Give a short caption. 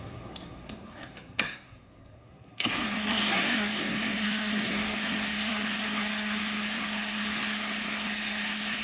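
Countertop food processor running, blending a thick tahini and yogurt paste.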